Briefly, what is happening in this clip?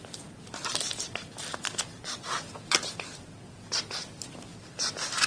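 Rainbow lorikeet chewing and tearing at a cardboard tube toy.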